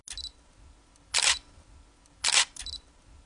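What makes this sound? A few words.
camera shutter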